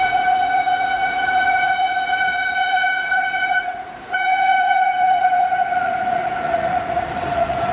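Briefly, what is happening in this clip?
Passenger train running at speed, wheels clicking over rail joints with a steady rumble.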